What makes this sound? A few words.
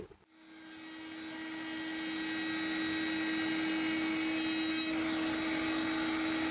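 router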